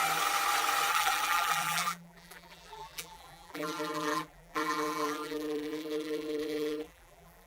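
Philips 5400 series bean-to-cup espresso machine working through a brew cycle in sped-up playback. First comes a grinder-like whirr for about two seconds, then the pump hums in a short spell and a longer one of about two seconds.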